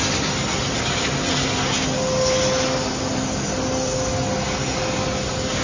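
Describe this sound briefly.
Steady machinery noise in a woodworking shop: a continuous hiss with a faint steady hum under it.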